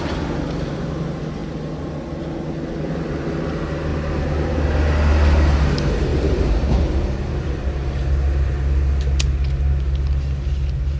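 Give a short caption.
Road traffic passing close by: several vehicles go by one after another, each a rumble that swells and fades.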